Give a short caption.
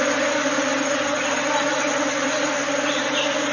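A dense mass of honeybees buzzing in a steady, even hum as the colony is scooped by hand into a wooden hive box. A couple of faint knocks sound over the hum.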